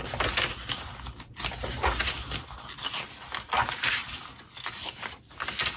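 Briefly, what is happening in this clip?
Coffee-dyed paper pages rustling and crinkling as they are turned by hand, in a string of irregular swishes and crackles.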